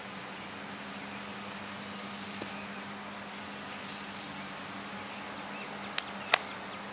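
Steady outdoor background noise with a constant low hum. Two sharp clicks or slaps come about a third of a second apart a little over five and a half seconds in, the second one louder.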